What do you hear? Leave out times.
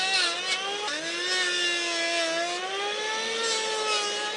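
Electric hand planer running and shaving a wooden board. Its motor whine sags in pitch as the blades bite and rises again between passes.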